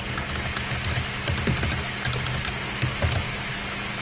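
Computer keyboard keys tapped in a quick, irregular series as text is typed and deleted, over a low steady hum.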